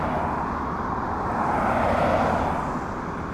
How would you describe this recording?
Vehículos pasando por el libramiento (Blvd José María Morelos). I made this recording on February 22, 2020, at 7:03 p.m. I used a Tascam DR-05X with its built-in microphones and a Tascam WS-11 windshield. Original Recording: Type: Stereo, Esta grabación la hice el 22 de febrero 2020 a las 19:03 horas.